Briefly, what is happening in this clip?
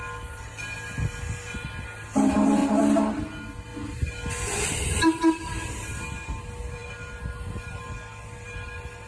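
Frisco 1630 2-10-0 steam locomotive moving slowly with a steady low rumble and hum.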